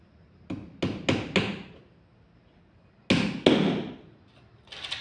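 Hammer driving nails into a wooden box of timber boards: four quick strikes about a second in, two louder blows near the middle, then a run of lighter, rattling taps near the end.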